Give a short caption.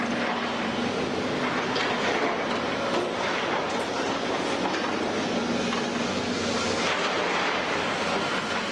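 Demolition excavators working: diesel engines running under load while a hydraulic shear crunches concrete and steel, with rubble and scrap clanking down, a steady loud din throughout.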